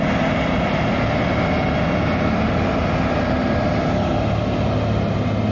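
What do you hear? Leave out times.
Diesel engine of a 1979 International Transtar 4200 dump truck running steadily as the truck is driven around.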